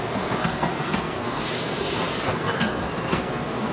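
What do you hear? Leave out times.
Articulated light rail car running over junction trackwork.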